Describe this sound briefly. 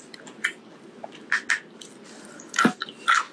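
A person chewing and biting food close to the microphone: irregular wet smacks and clicks of the mouth, with a few crunchier bites.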